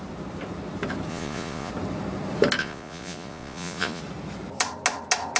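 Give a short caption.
Hand tools working on the steel gear and housing of a milling machine's quill feed gearbox as the gear is freed from its shaft after the circlip. There is metal-on-metal scraping and prying throughout.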